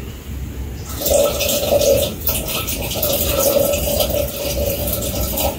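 Water poured slowly from a bamboo ladle (hishaku) into an iron tea kettle: a faint, steady trickle lasting about four and a half seconds, starting about half a second in and stopping shortly before the end.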